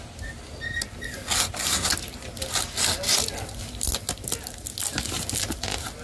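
Cardboard parcel wrapped in plastic packing tape being slit and torn open with a knife: irregular tearing and crinkling of tape and cardboard, with sharp scrapes and a knock about halfway through.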